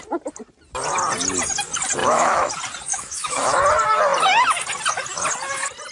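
Loud squealing cries and short high chirping calls from African wild dogs and the animal they are attacking, starting about a second in after a brief gap.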